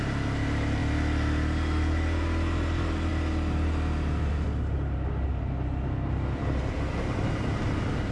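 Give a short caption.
ODES 650 ATV engine running under way, its note rising and falling as the throttle changes.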